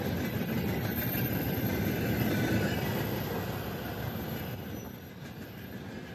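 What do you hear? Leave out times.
Freight train wagons rolling past close by: a steady rumble with the wheels clattering over the rail joints, swelling and easing as the cars go by.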